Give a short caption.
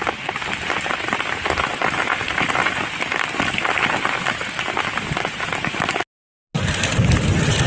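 Rain falling steadily, with many separate drops ticking on a surface.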